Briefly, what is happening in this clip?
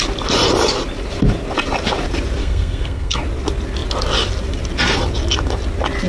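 Close-miked eating sounds: fingers squishing and mixing rice and curry on a steel plate, with wet mouth clicks and chewing as food goes in. The sounds are scattered sharp clicks and short squelches.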